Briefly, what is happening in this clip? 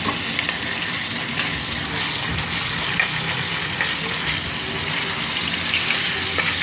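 Sweet-and-sour sauce sizzling in a metal wok while a steel spatula stirs it, with scattered sharp clicks and scrapes of the spatula against the pan.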